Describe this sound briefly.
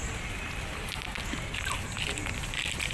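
Macaques picking up and chewing food on the ground: faint sharp clicks and rustles.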